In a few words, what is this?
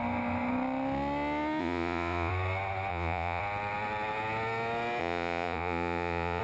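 motorcycle engine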